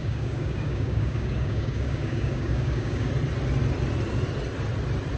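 Steady low background rumble with no distinct single event.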